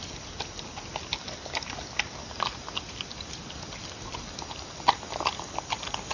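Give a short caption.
A dog eating soupy food of seaweed, beef and dried pollack from a bowl: irregular wet smacks, laps and small clicks of the mouth against the bowl.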